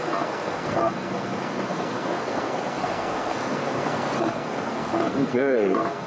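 Storm water rushing and churning steadily as it wells up out of a backed-up storm drain and spreads across flooded ground.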